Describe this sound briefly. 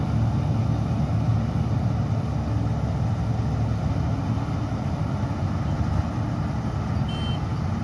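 Zoomlion combine harvester running steadily as it cuts paddy, a loud, even engine and machinery drone.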